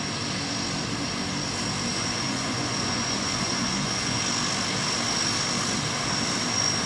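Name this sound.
turboprop aircraft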